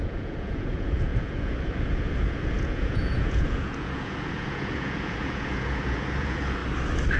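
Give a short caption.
GEPRC Cinelog 35 cinewhoop FPV drone flying, its ducted propellers and brushless motors buzzing steadily as heard from its own onboard camera.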